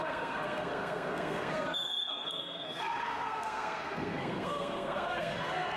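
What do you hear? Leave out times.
Indistinct voices of several people calling out, echoing in a large sports hall.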